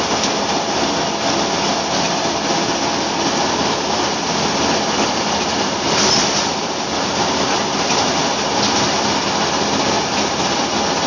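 Interior sound of a Scania L94UB Wright Solar single-deck bus under way: the rear-mounted 9-litre five-cylinder diesel running steadily over road noise, heard from inside the saloon. A short, louder rush of noise comes about six seconds in.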